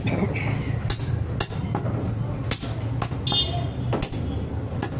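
A heavy butcher's cleaver chopping goat meat and bone on a wooden stump block: about seven sharp chops at uneven intervals, one of them about three and a half seconds in followed by a brief high ring.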